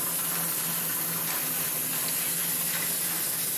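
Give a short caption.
Garden hose spray nozzle jetting water in a steady hiss onto the hutch's sheet-metal gutters and wire cage floors, washing rabbit droppings away.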